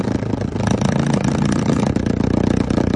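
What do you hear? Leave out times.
Low, steady tone from a tone generator played loud through an amplifier speaker, with the plastic bowl of water resting on it buzzing and rattling as the water is shaken.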